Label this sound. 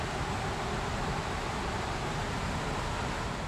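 stream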